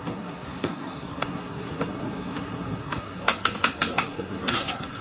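Busy stall background noise with indistinct chatter, broken by sharp clicks and clinks: a few spaced out at first, then a quick run of them a little past halfway.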